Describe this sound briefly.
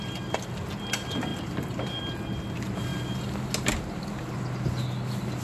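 Bin truck engine running steadily nearby.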